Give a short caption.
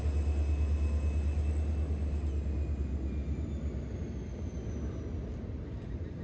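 Diesel locomotive of a freight train passing close, its engine throbbing loudly.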